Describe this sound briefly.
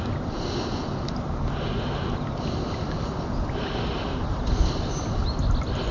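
Steady wash of river water around a wading angler.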